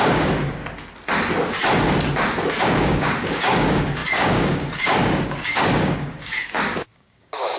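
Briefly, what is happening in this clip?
Very loud close-range rifle fire.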